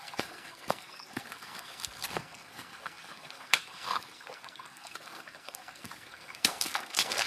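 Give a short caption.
Trickling stream water with scattered clicks.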